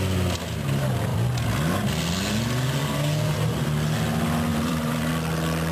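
Engines of small demolition derby cars revving, several at once, their pitch rising and falling. In the second half one engine holds a steady pitch.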